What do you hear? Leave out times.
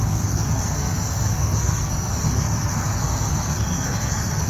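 Steady chorus of insects singing in a high, finely pulsing trill, over a low background rumble.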